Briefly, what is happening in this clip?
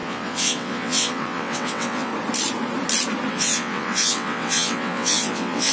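A ratchet socket wrench clicking in repeated strokes as the wheel nuts are run on and tightened on the refitted front wheel of a car. An engine sound with a steady pitch.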